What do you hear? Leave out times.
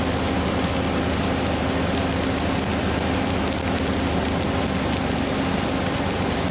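Mobile flash butt rail welder in the flashing stage: the rail ends arc against each other in a dense, continuous crackle as sparks are thrown out. A steady low hum runs under it.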